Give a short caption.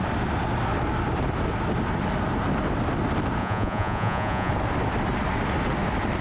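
BMW motorcycle's engine running steadily while riding, with wind noise on the microphone.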